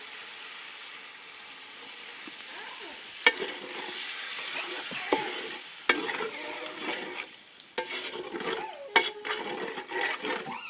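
Chicken stock poured into a hot metal pan of fried shallots and spice paste sizzles with a steady hiss. From about three seconds in, a wooden spatula stirs the curry base, knocking and scraping against the pan, which rings briefly with each knock.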